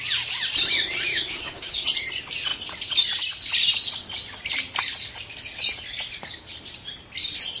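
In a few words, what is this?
parakeet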